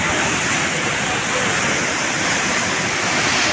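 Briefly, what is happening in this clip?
Steady rushing of a large waterfall close by, an even hiss of falling water.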